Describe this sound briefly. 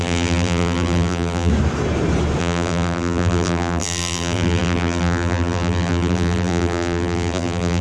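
Freight train cars rolling past close by: a steady rumble and clatter of steel wheels over the rail joints.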